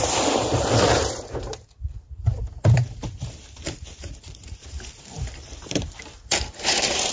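Gravel crunching and scraping under a steel shovel as it is dug and spread, with one loud thump about two and a half seconds in and scattered small knocks, the scraping starting again near the end.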